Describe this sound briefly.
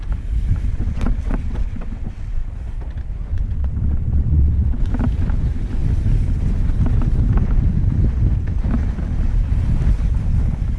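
Wind buffeting the microphone as a mountain bike is ridden fast downhill on a dirt trail, under a steady low rumble, with frequent irregular clicks and rattles from the bike over rough ground.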